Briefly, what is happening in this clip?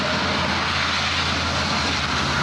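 Compact borewell drilling rig at work.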